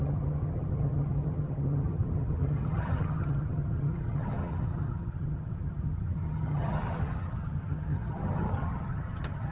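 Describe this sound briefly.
Steady low rumble of a car's engine and tyres heard from inside the cabin while driving on the road.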